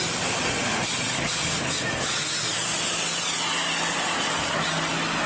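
Fuel tanker truck's diesel engine running as the truck drives through deep mud, a loud steady drone with no letup.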